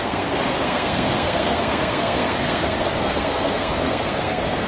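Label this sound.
running water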